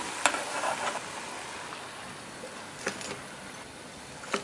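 Lentil vadai deep-frying in hot oil in a kadai: a sizzling hiss that fades after about a second. Sharp metal clicks, from the slotted spoon lifting the vadai out against the pan, come near the start, and a few more scattered clicks follow.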